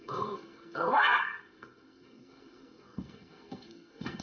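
A puppy barking twice: a short bark, then a louder bark that rises in pitch about a second in. A few faint taps of paws on the floor follow.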